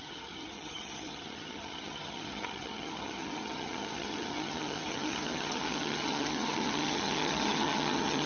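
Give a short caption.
Electric-locomotive-hauled express train arriving and rolling past.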